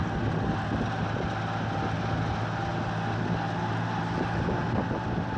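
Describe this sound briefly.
Hand tractor's engine running steadily under load as the rig travels, heard close up from aboard.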